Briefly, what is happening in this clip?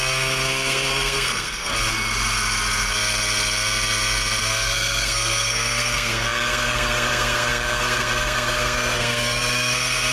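Go-kart engine running hard right behind the driver, its pitch climbing slowly along each straight and dropping back sharply as it slows for corners.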